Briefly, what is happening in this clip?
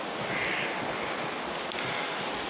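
A person blowing long breaths into a dry-grass tinder bundle to bring a smouldering ember to flame, with wind on the microphone and some rustling of the dry grass.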